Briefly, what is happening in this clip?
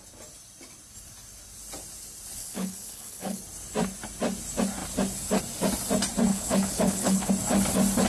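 Kerr Stuart 'Stanhope', a 1917 narrow-gauge saddle-tank steam locomotive, chuffing away under steam, its exhaust beats getting quicker and louder as it picks up speed and draws near.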